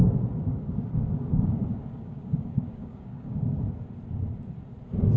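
Deep rolling rumble like thunder, loud at the start, easing off, then swelling again about five seconds in.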